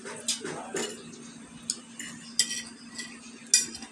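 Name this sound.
cutlery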